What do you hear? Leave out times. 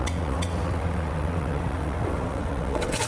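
A metal spoon clinking and scraping on a ceramic dinner plate as food is arranged on it: a few separate sharp clinks.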